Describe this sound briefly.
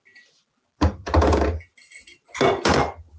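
Drink bottles set down on a kitchen counter, making hollow thunks and knocks.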